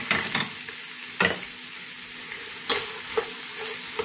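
Freshly chopped onions sizzling in hot coconut oil in a nonstick pot. A spatula scrapes and knocks against the pan several times as they are stirred.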